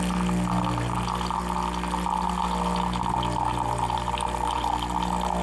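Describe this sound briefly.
Saeco Royal OTC super-automatic espresso machine dispensing hot water from its hot water spout into a glass mug: a thin stream splashing and trickling into the cup over the steady hum of the machine's pump.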